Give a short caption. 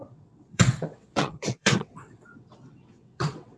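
Soccer balls being juggled: a run of about ten irregular thumps of foot on ball and ball on floor, heard through video-call microphones.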